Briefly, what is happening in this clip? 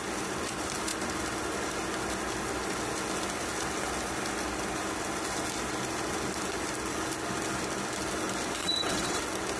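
Steady mechanical hum with a constant low tone and a hiss, from a cooking appliance running while salmon cooks on foil.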